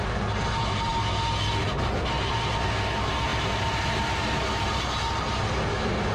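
Dirt modified race car's GM 602 crate V8 engine running steadily with no revving, heard from inside the cockpit.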